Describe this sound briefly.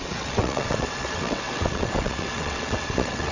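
Air-conditioning unit running, its compressor and condenser fan giving a steady hum.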